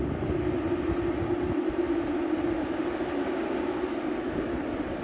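Storm wind blowing hard, with a steady low howl and gusts buffeting the microphone that ease off about one and a half seconds in.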